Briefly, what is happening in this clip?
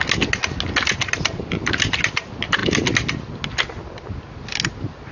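Seneca Dragonfly Mk2 multi-pump air rifle being pumped: the forearm lever is swung open and shut stroke after stroke, with a fast run of metallic clicks from the pump linkage.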